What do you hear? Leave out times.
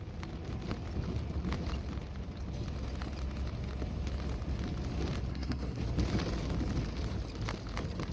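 Off-road vehicle driving on a rough gravel dirt track, heard from inside the cabin: a steady low engine and road rumble, with frequent sharp knocks and rattles as the vehicle goes over bumps and stones.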